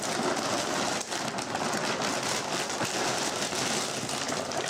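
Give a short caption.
Woven plastic sack rustling and crinkling close up as it is handled and filled: a dense, steady crackle.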